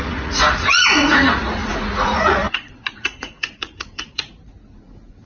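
A small curly-coated puppy giving two short high yips that rise and fall in pitch, one at the start and one about half a second in. Its claws then tick quickly on the wooden floorboards as it trots off, about six taps a second, dying away a little after halfway.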